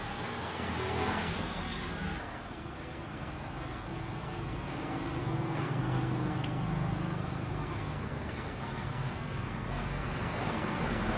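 A motor vehicle engine running with shifting pitch, over steady road traffic noise.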